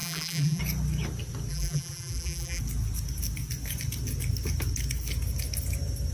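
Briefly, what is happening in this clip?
A cat biting and chewing raw cucumber: faint scattered crunching clicks over a low hum.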